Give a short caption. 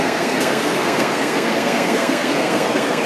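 Shallow river water flowing steadily over stones and around a foot, with a few faint ticks on top.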